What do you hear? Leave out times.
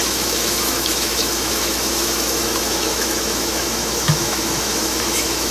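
Cooking oil poured from a plastic bottle into a pot of boiling water, over a steady low hiss.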